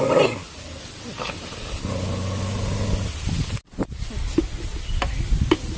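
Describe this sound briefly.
Dogs growling at each other while eating together.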